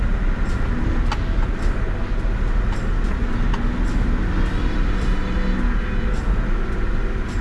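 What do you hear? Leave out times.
Four-wheel-drive vehicle driving along a bush track: a steady low engine and road rumble, with faint ticks scattered through it.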